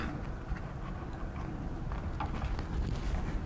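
A few scattered light clicks and taps as the AMD Wraith Prism cooler's retention clip is worked by hand onto the motherboard's mounting bracket tab.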